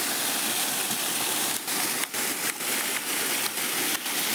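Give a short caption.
Steady rushing of a stream flowing over rocks, with a few scattered sharp clicks on top.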